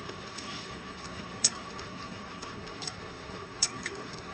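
A few sharp clicks of chopsticks against a ceramic bowl, two of them close together near the end, over a steady faint hum.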